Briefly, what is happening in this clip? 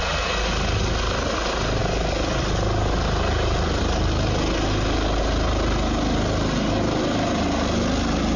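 Airbus H145 twin-turbine helicopter lifting off and climbing directly overhead: loud, steady rotor and turbine noise.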